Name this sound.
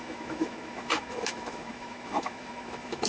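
puzzle pieces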